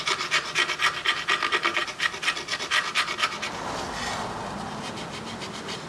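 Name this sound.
knife scraping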